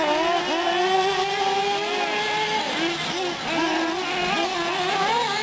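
Several nitro-powered 1/8-scale R/C trucks and buggies with small two-stroke glow engines, running and revving at once. Several engine notes overlap, each rising and falling in pitch as the throttle opens and closes.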